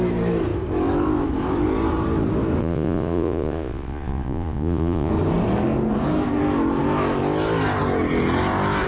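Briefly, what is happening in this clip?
Car engines revving hard, rising and falling in pitch again and again, as cars spin donuts and burnouts in a pit.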